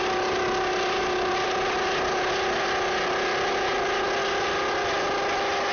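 Several Yamaha FZR1000 inline-four sport bikes with modified open megaphone exhausts held at high revs together, a very loud, steady, high-pitched note that hardly changes pitch.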